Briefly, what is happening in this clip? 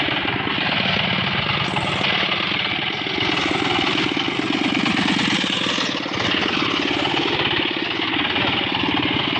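Two-wheel power tiller's single-cylinder diesel engine running steadily with a fast, even chugging while the tiller is driven along a dirt path.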